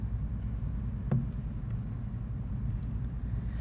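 Room noise of a lecture hall, a steady low hum, broken once by a single sharp click about a second in.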